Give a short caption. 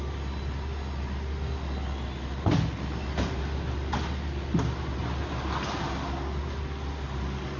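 Heavy construction machinery running with a steady low drone, broken by a few sharp knocks.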